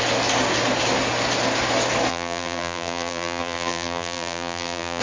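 Model passenger train running along the track, a steady mechanical whirr of motor and wheels on rail with a constant low hum and faint clicks.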